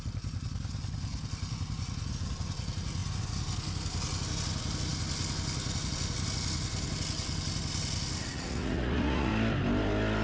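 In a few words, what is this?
ATV engine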